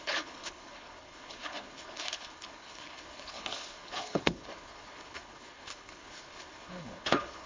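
Sheet metal being worked by hand into a curve around a spray can, with scattered light rattles and flexing. A sharp knock comes about four and a half seconds in and another near the end.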